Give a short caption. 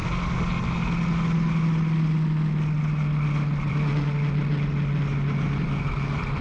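Sport motorcycle engine running at a steady cruise, with wind noise rushing over the microphone.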